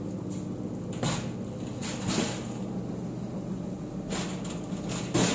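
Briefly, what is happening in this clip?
A concrete block-making machine runs with a steady hum while wooden pallet boards clatter against it and each other as they are loaded in. There are about seven sharp knocks spread through the span.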